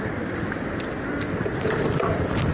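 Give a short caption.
Bike-share city bicycle rolling over pavement: a steady rumble of tyres and rattle.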